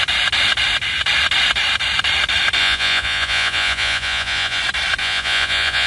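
Spirit box (ITC research device) sweeping through FM radio stations: a steady hiss of radio static chopped by rapid, evenly spaced clicks, about six or seven a second, as it jumps from station to station.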